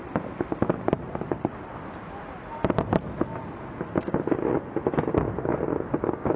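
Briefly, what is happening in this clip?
Fireworks display.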